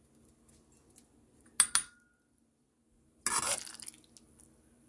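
A metal spoon clinks twice against a stainless-steel pot about two seconds in, the second clink ringing briefly. About a second and a half later it scrapes and clatters against the inside of the pot for about half a second.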